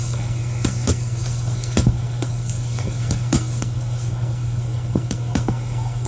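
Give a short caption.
Handling noise from plastic dolls and toy furniture or the camera being moved: scattered light clicks and knocks, about seven in all, over a steady low hum.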